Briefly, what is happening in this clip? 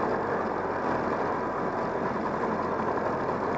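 1969 Polaris Mustang snowmobile's JLO 372 two-stroke engine running under way, its pitch rising and falling a few times as the throttle is worked.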